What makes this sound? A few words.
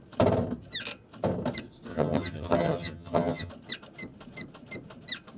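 clutch pedal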